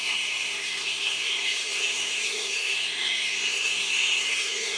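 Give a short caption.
WL Toys V388 Hornet remote-control toy helicopter in flight: a steady, high electric motor and rotor whine whose pitch rises and falls a little.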